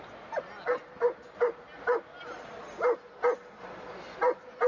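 A dog barking repeatedly: about nine short, sharp barks, many in quick pairs.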